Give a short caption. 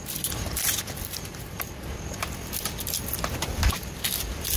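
Fingers pulling apart crisp grilled fish, with light, irregular crackles and scratches over a low rumble.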